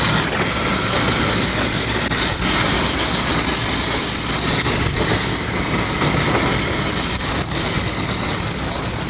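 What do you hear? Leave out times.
Badly worn magnetic film sound track.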